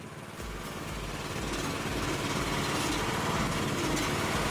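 Small gasoline engine of a VICSEC mini excavator running, growing louder over the first two seconds and then running steadily with a low, even pulse.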